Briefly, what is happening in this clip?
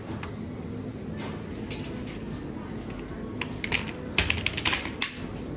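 Plastic shopping basket and metal basket trolley clattering and clicking as they are handled and pushed.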